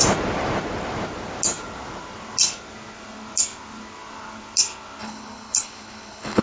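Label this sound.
mouse click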